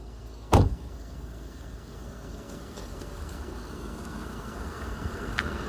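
A single heavy thump about a second in, then a steady low rumble of road traffic that grows louder near the end as a vehicle approaches.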